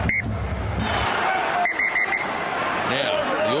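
Stadium crowd noise at a rugby match. A short high tone sounds about a third of a second in, and four quick high pips come around two seconds in. A man's voice starts near the end.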